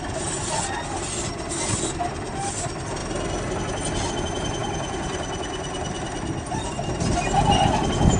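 Crawler bulldozer's diesel engine running, with a thin, steady high squeal from its steel tracks setting in a few seconds in. The machine grows louder near the end.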